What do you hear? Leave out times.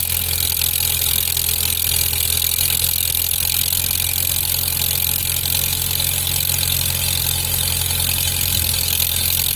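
1953 Farmall tractor's engine running steadily under load as the tractor grades a dirt driveway.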